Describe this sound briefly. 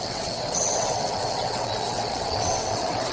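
Forest insects.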